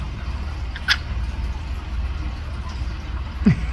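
Cockatiel nibbling and tearing lettuce with its beak: a few brief crisp clicks over a steady low hum, with a short falling squeak near the end.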